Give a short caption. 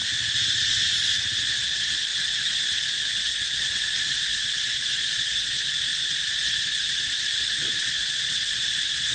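A steady, high-pitched insect chorus: an unbroken shrill drone that holds the same level throughout.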